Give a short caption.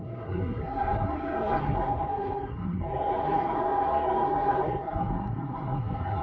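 CSX diesel freight locomotive's multi-chime air horn sounding two long blasts.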